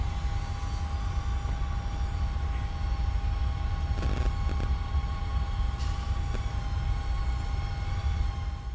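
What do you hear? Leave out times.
FPV quadcopter's motors whining steadily from a distance, with a few fainter tones wavering as the throttle changes. A low rumble of wind on the microphone runs underneath.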